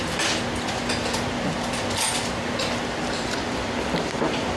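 Eatery room noise: a steady low hum with a few short clatters.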